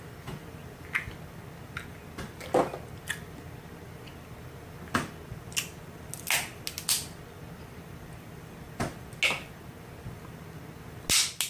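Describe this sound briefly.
Close-miked eating of snow crab legs and shrimp: over a dozen scattered sharp clicks, smacks and snaps of mouth and crab shell.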